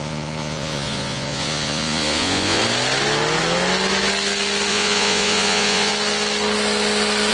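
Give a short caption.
Powered parachute's engine and pusher propeller running at low power.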